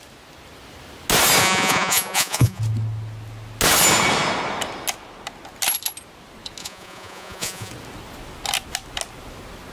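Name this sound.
rifle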